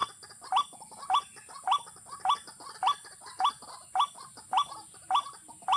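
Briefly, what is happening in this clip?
Water bird calling.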